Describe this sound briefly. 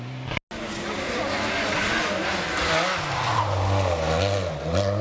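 Rally cars on a tarmac special stage at full throttle, their engines revving hard with the pitch repeatedly climbing and dropping as each car approaches and passes.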